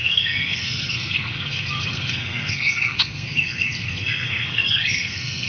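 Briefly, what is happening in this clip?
A chorus of many birds chirping and singing at once, with dense overlapping calls and short gliding notes and a faint low rumble underneath.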